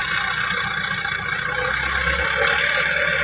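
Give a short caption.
Farm tractor's diesel engine running steadily under load as it works the soil.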